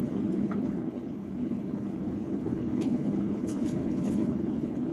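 Cabin noise of an Airbus A350-900 on its landing rollout: a steady low rumble from its Rolls-Royce Trent XWB engines and the runway, with a few faint clicks from the cabin.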